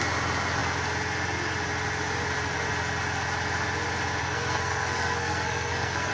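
Truck engine idling steadily, with a sharp click near the end.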